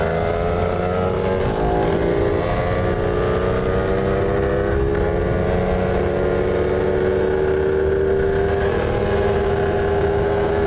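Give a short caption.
Motorcycle engines running hard at high revs while riding side by side down a straight.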